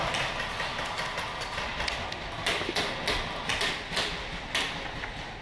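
Airsoft guns firing single shots in a large warehouse hall: about eight sharp cracks at irregular intervals, beginning about two seconds in, over a steady background hiss.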